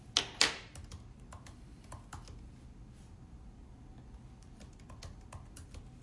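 Fingers tapping on and handling a smartphone held close to the microphone: scattered light clicks, like typing a search, with two louder knocks about half a second in.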